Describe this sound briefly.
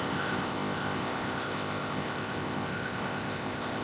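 Steady hum and whir of running laboratory equipment and fans around an XPS instrument, unchanging throughout, with a faint steady high tone.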